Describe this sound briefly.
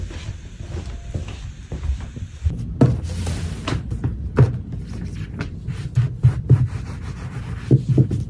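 A pile bath mat being laid on a wooden floor and rubbed and smoothed flat by hand, with scattered light taps and knocks of hands and soft slippers on the floorboards.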